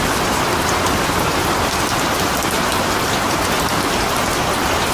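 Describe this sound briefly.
Steady rain falling: a dense, even hiss with many small, sharp drop taps scattered through it.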